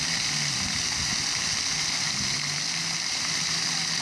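Illuminated plaza fountain's ring of arching water jets falling and splashing onto the paved basin: a steady, loud rush of water.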